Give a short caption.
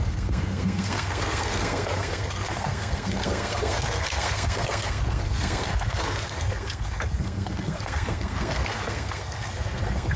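Wind buffeting the microphone in uneven gusts over a steady low hum.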